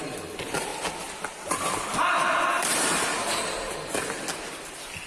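Badminton rackets striking a shuttlecock in a doubles rally: a series of sharp hits, the loudest just before two and a half seconds in, echoing around a large sports hall.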